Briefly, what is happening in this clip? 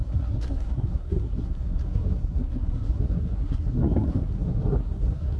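Wind buffeting the camera microphone of a bicycle moving at about 13 mph: a steady low rumble.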